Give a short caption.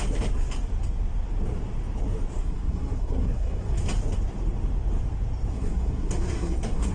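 Upper-deck cabin sound of a Volvo B8L double-decker bus under way: a steady low diesel rumble from its six-cylinder engine, with frequent sharp rattles and clicks from the bodywork.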